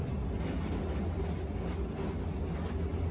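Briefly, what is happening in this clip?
1896 Hammond open streetcar rolling along its track, heard from aboard: a loud, steady rumble of steel wheels on rail and running gear.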